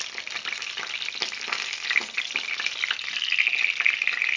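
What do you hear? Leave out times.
Meat pirozhki frying in hot oil in a pan, with a dense sizzle and crackle of spattering oil.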